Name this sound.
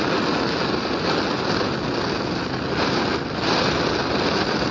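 gas torch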